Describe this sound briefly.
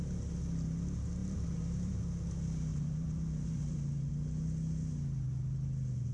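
ATV engine running steadily at moderate revs while riding through mud.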